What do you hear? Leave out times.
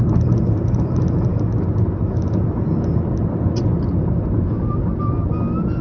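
A car driving along a road, heard from inside the cabin: steady road and engine noise.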